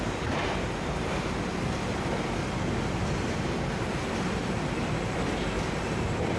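Passenger train running along a station platform, heard from the coach door: a steady rumble and rush of air, with one sharp knock about half a second in.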